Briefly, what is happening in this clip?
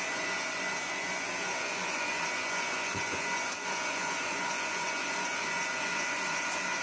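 Electric stand mixer running with a wire whisk, beating an egg batter.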